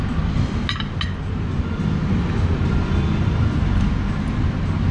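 Cutlery clinking on a plate, two sharp clinks about a second in, over a steady low rumble.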